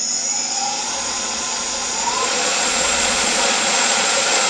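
Tormach PCNC 1100 mill's spindle motor running unloaded with the drive belt off, so only the motor turns. A faint rising whine as it comes up to speed in the first couple of seconds, then a steady high-pitched run at about 4,000 RPM.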